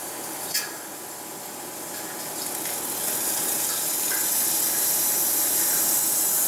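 Red-hot railroad-spike steel froe blade being quenched in a quench tank, hissing and bubbling steadily as it is hardened. The hiss grows louder about halfway through. There is a short knock a little under a second in.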